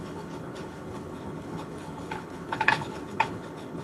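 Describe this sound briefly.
A spatula stirring small dried anchovies in a nonstick frying pan.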